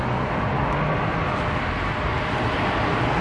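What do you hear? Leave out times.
ATR 72-600's twin Pratt & Whitney PW127M turboprop engines and propellers on final approach.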